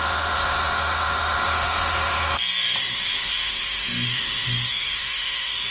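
Electric hair clippers running steadily. The sound starts abruptly and its tone shifts about two and a half seconds in.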